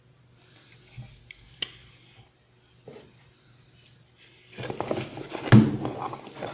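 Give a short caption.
A plastic LED headlamp with its elastic strap and coiled cord being handled.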